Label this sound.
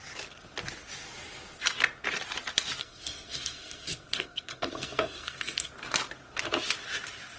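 transfer tape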